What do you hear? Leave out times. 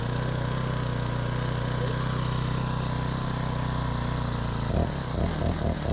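Lawn edger's Honda GX35 four-stroke engine starts abruptly and runs steadily.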